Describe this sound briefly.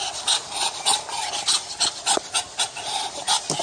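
Muscovy ducks hissing.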